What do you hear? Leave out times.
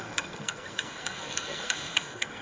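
Underwater ambience on a coral reef dive: a steady hiss with bubbling and sharp clicks.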